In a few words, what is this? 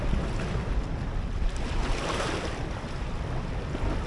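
wind and water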